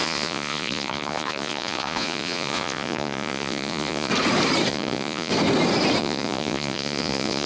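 Mountain bike descending a dry, rocky dirt trail at speed: knobby tyres rolling over dirt and stones with sharp clicks and rattles from the bike, over a steady rush of wind on the microphone.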